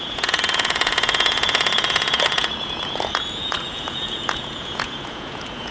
Laysan albatross dancing ... Sand Island ... Midway Atoll ... calls and bill clapperings ... open Sony ECM 959 one point stereo mic to Sony Minidisk warm ... sunny blustery morning ...
27 December 1997, 10:15